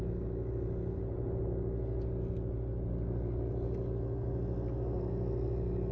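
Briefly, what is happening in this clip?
A boat's outboard motor running steadily at a constant speed, with a regular pulsing in its low hum.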